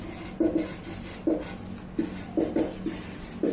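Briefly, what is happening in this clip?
Marker pen writing on paper.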